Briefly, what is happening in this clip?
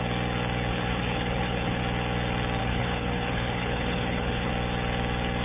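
A steady low hum made of several constant pitches, unchanging throughout.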